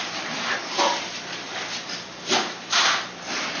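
Nylon strap being yanked tight in short rasping pulls through its buckle to cinch climbing sticks onto a hang-on tree stand, four pulls with the loudest near the end.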